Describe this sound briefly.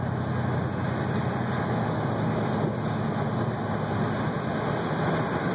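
Steady cabin noise of a car driving on a wet highway: low engine hum and tyre noise on wet pavement.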